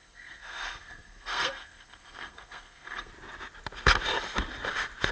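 Donkeys sniffing and blowing close to the microphone, a few soft breathy puffs, then three loud, sudden bumps or scrapes against the microphone from about three and a half seconds in.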